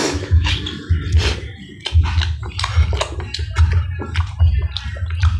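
Close-up chewing and mouth smacking from a mouthful of boiled pork hock and rice eaten by hand: an irregular run of clicks with dull low thumps, several a second.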